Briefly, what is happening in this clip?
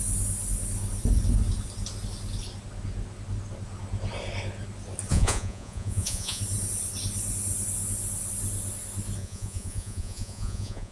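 E-cigarette with a Boge F16 cartomizer in a Smoktech DCT tank being drawn on.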